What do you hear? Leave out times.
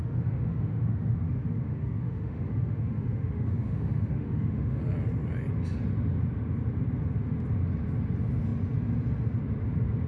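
Steady low rumble of a car driving along a highway, heard from inside the cabin. A few brief short noises stand out.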